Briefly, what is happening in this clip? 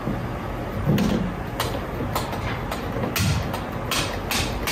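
Hand work on a cassette deck during reassembly: a soft knock, a heavier thud.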